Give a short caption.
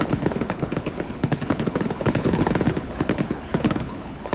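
Aerial fireworks display going off.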